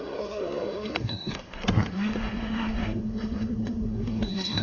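A bass boat's electric trolling motor running with a steady whine: a higher-pitched run that stops about a second in, then after a short break a lower, steady whine for about three seconds that winds down and stops near the end. A few light clicks over it.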